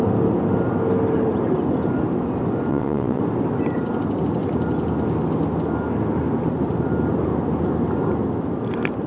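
Steady low rumble of distant traffic with small birds calling over it. One short high chirp repeats a little more than once a second, and a fast, thin trill runs for about two seconds midway. A sharp tick comes near the end.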